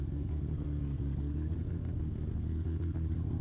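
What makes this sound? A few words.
car engine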